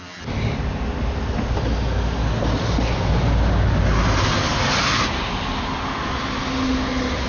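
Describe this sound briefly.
Vehicles going by on a wet road, their tyres hissing as they pass, over a steady low rumble.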